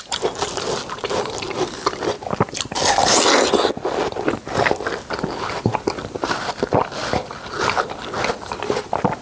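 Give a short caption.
Biting and chewing juicy watermelon flesh close to a clip-on microphone: a steady run of small wet clicks and crackles.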